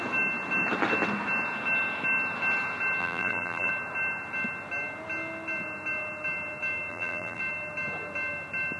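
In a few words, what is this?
train horn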